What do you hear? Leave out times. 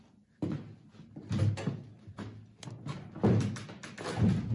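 A series of irregular knocks and thuds with a short ring after each.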